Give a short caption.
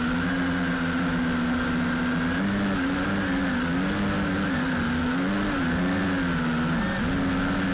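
JJRC H8D quadcopter's motors and propellers buzzing in flight, the pitch wavering up and down as the motors speed up and slow down.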